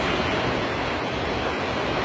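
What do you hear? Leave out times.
Heavy rain pouring steadily, a constant even rushing hiss.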